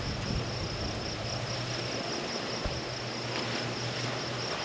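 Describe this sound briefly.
Insects, crickets by their sound, chirring in a steady high-pitched pulsing trill that never lets up, with a faint low hum underneath for part of the time.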